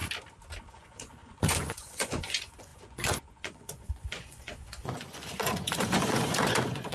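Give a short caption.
Dry vines and brushwood rustling and crackling as they are handled and laid over a bamboo roof frame, with many small snaps and clicks.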